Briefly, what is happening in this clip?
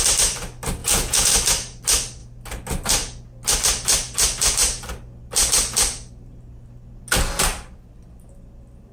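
Smith Corona Electra 220 electric typewriter being typed on.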